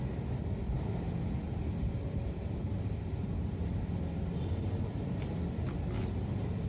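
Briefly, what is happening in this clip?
Hitachi ZX1000K high-reach demolition excavator's diesel engine running steadily under load, with scattered sharp metallic clanks and bangs as its Fortress FS45R shear works on steel.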